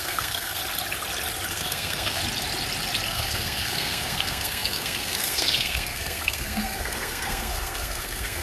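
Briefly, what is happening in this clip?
Water trickling and splashing steadily where a pump-fed fountain churns the surface of a small pond.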